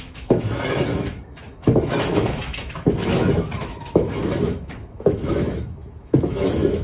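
Snow shovel scraped across wooden deck boards in repeated strokes, about one a second. Each stroke starts with a knock as the blade strikes the planks, then a rasping scrape.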